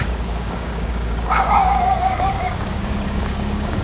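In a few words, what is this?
motorcycle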